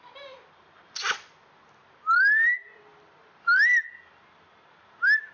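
A person whistling to call a Shih Tzu puppy: four loud rising whistles, each sliding up and then holding a high note, the last two close together near the end. A sharp click comes about a second in.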